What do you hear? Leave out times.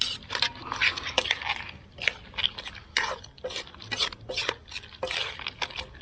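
A spoon stirring blue crab and shrimp curry in a wok: many short clacks and scrapes against the pan and shells, with the thick sauce sloshing.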